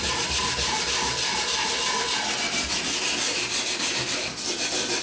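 Hand wire brush scrubbing surface rust off the steel blade of a Japanese nata, in fast back-and-forth strokes, four or five a second, with a short break about four and a half seconds in. The rust is light surface rust that comes off easily.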